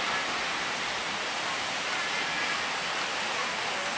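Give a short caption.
Steady rushing hiss of sea waves breaking against the shore, an even wash of noise with no rhythm or pauses.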